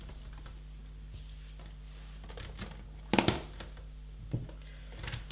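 Plastic LEGO bricks clicking and clattering as pieces are picked from a pile and pressed onto the model, in scattered light clicks with one louder snap about three seconds in and another about a second later.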